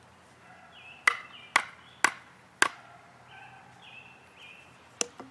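Knife being batoned into a green-wood stick: a wooden baton strikes the knife's spine to drive the blade down toward the heartwood, cutting one arm of an X notch. Four sharp knocks about half a second apart, then two lighter taps near the end.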